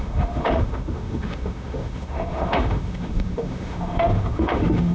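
Propeller of a Rotax 912 aircraft engine being turned over by hand, giving several short clunks as the blades are pushed round. It is turned to push the oil back into the oil tank so the level can be read on the dipstick.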